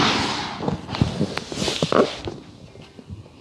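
A person rolling over onto his chest on a wooden floor: body and clothing brushing and sliding over the boards, with a few soft knocks as he lands, the sharpest a little over one and a half seconds in.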